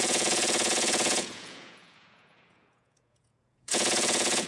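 Browning Mark II .303 aircraft machine gun firing full-auto with Wolf .303 British ammunition: a rapid burst of about a second and a half with echo dying away after it, then a shorter burst of under a second, cut off abruptly.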